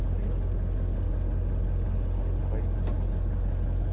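A fishing boat's engine running steadily, a deep constant hum.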